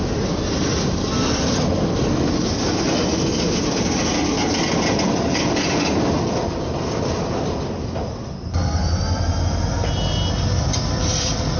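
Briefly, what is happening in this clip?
Freight hopper cars rolling slowly past on jointed rail: wheels clacking over the rail joints, with squealing and creaking under the weight.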